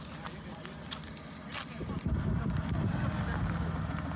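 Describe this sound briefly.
2002 Toyota Tacoma's engine and drivetrain pulling the truck forward on loose dirt.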